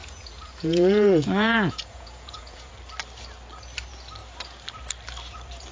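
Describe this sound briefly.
A person's voice.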